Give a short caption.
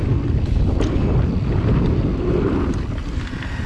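Wind rushing over the action-camera microphone as a YT Capra Uncaged 9 mountain bike runs fast downhill, its tyres rolling over a dirt trail with the bike rattling and knocking over bumps.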